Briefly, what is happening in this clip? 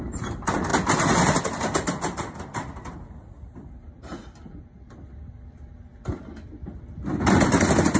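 Accordion hurricane shutter being worked along its track.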